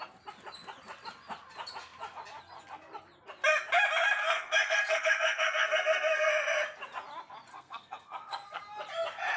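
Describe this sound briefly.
Roosters crowing.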